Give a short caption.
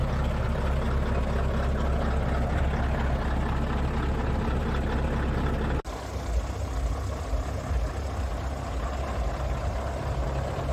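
Scania R144's 14-litre V8 diesel engine idling steadily.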